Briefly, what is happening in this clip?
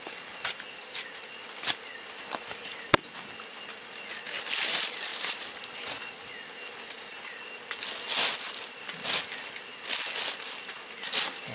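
Insects trilling steadily at a high pitch.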